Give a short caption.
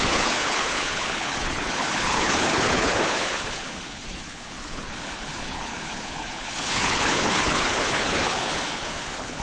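Small waves washing up on a sandy shore, with wind gusting over the microphone.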